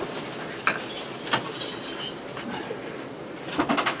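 Metal tools clinking and knocking against engine parts: one sharp knock at the start, then a few scattered light clinks.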